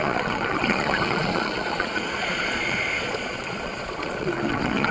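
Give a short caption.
Scuba diver breathing through a regulator, heard through an underwater camera housing.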